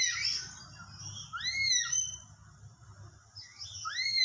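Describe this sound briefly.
Lory (nuri) calling.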